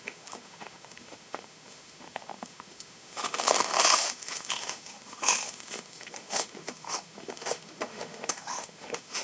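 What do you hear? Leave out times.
Close-miked chewing of deep-fried, breadcrumb-coated Japanese curry bread, the crisp fried crust crackling between the teeth.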